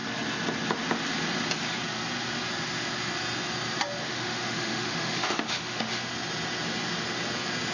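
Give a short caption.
Chef's knife chopping roasted red peppers on a cutting board: irregular knocks of the blade against the board, over a steady background hum.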